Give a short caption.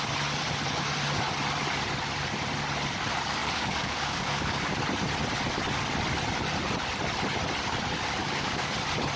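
Motorboat running at speed: a steady low engine hum under a constant rush of water and wind.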